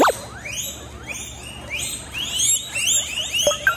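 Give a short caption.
Guinea pigs wheeking.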